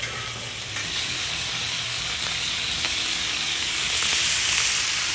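Thick-cut bacon sizzling in a hot steel disc wok, a steady frying hiss that grows a little louder about half a second in.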